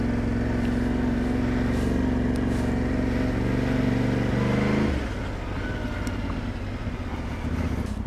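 Motorcycle engine running at steady revs while riding. About four and a half seconds in, the revs drop and the engine settles into a lower, pulsing beat as the bike slows.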